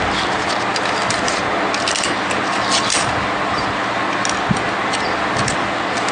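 Light metallic clicks and clinks of a steel piston ring and a sheet-metal ring compressor being handled around a diesel piston, with a dull knock at the start and the sharpest clicks about one and a half and two and a half seconds in.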